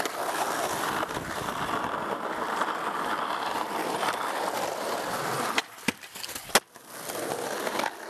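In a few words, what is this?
skateboard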